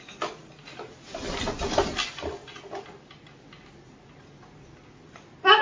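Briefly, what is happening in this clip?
Blue-and-yellow macaw moving on its wooden perch.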